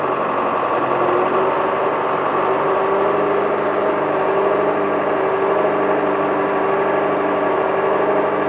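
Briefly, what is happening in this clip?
John Deere 410 backhoe's engine running steadily, just above idle, while the hydraulics work the boom and bucket digging a trench.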